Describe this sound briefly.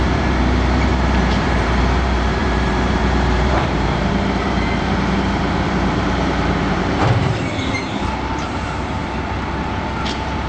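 Heavy diesel engines of a Kalmar container reach stacker and a container lorry running, their engine note rising and falling as they work.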